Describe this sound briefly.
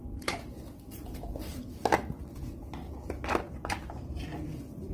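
Black Labrador chewing and gnawing a hard dried meat chew: irregular crunches and sharp cracks as its teeth work the treat.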